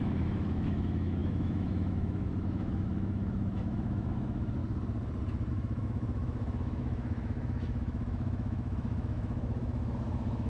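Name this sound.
motorcycle engine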